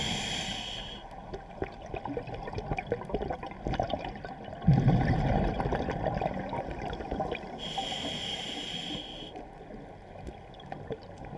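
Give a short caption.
Scuba diver breathing through a demand regulator underwater.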